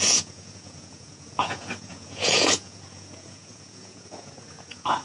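Close-miked eating sounds: about four short, noisy slurps and mouth sounds as soup is sipped from a small bowl held to the lips.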